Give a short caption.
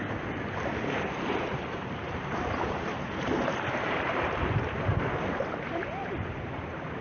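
Small waves washing and lapping in shallow seawater, swelling and easing.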